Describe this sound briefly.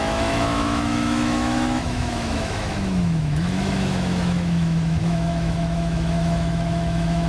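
Caterham Seven race car's four-cylinder engine heard from the open cockpit, with wind noise, under racing load.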